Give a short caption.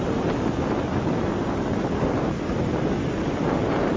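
Wind buffeting a handheld camera's microphone: a loud, steady rushing noise that swells briefly several times.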